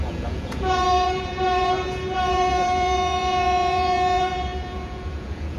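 A WAP-7 electric locomotive's horn gives a triple honk: two short blasts and then one long one, starting about half a second in and stopping near the end. A steady low rumble runs under it.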